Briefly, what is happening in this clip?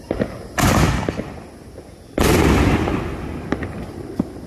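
Mad Ox Raging Bull 5-inch canister shells being fired: about six loud booms from the mortar launches and the shell bursts, each dying away in a long echoing tail. Smaller sharp pops are scattered between the booms.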